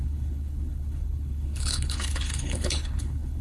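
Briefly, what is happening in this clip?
A small blade shaving thin layers off a bar of soap.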